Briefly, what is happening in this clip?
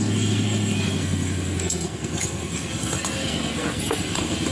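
Jeep's engine running at low revs as it crawls over rock and grass off-road.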